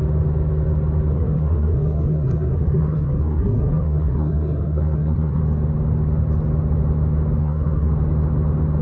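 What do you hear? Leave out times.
Car engine and tyre noise heard from inside the cabin while driving at steady speed: a low, even engine drone over road rush.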